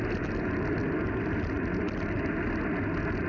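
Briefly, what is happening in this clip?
Steady rush of wind over the microphone of a camera riding on a moving bicycle, loud and even throughout with no breaks.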